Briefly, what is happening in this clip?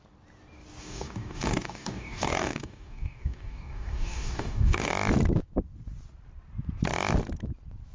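DC Wildcat 5cc model diesel engine being hand-started by flicking the propeller: about seven short bursts of firing that each die out.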